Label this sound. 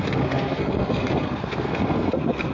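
wind noise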